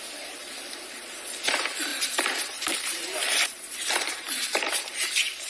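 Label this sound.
tennis ball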